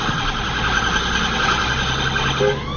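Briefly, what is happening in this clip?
Emergency-vehicle siren on an NHS blood service response vehicle, heard from inside the cabin.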